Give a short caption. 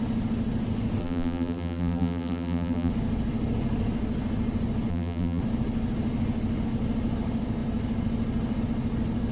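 Semi truck's diesel engine running at low speed as the truck creeps forward, heard from inside the cab.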